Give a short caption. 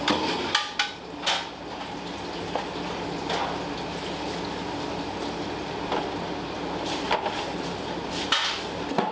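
Busy commercial kitchen: running water with dishes and utensils clattering.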